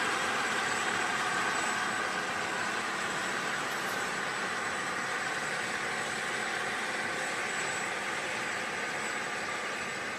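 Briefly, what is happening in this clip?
John Deere 9630 four-wheel-drive tractor's 13.5-litre six-cylinder diesel running steadily under load as it pulls a loaded scraper pan, with a thin high whine over the engine note.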